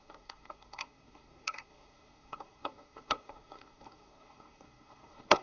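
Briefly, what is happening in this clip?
Scattered plastic clicks and taps as a screwdriver pries small cover caps off the trim beside a Hyundai i30's rear tail light.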